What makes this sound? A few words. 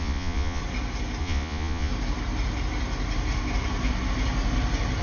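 truck engine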